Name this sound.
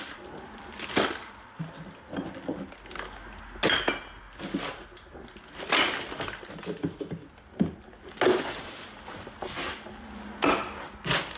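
knocks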